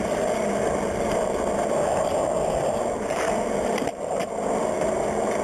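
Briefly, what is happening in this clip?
Skateboard wheels rolling steadily over smooth concrete.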